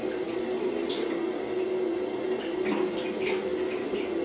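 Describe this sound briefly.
Bathroom sink faucet running, a steady stream of water splashing into the basin.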